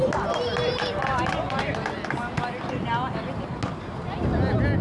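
Players calling out on a soccer pitch, with scattered sharp knocks and one loud shout near the end.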